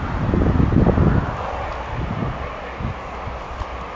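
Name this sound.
wind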